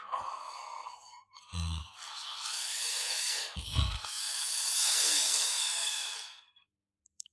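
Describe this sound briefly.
A person snoring.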